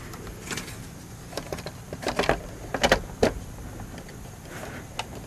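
Handling noise from a hard plastic radio-cassette case being fitted back together and pressed by hand: a scatter of faint clicks and knocks, the loudest cluster a little past the middle.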